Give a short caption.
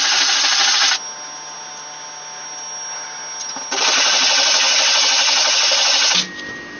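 A soft start module's metal face rubbed by hand on a sandpaper disc.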